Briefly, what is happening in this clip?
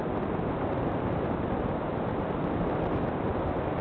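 Steady rush of airflow over the microphone of a camera mounted on a flying Fox model glider. It is an even, unbroken noise, with no motor note in it.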